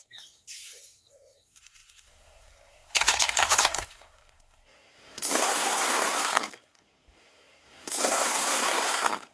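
Glass bangles cracking and crunching under a motorcycle tyre: a few small clicks, then a loud burst of breaking, crackling sounds about two and a half seconds in. It is followed by two longer bursts of crackling noise, and a steady rumbling noise starts near the end.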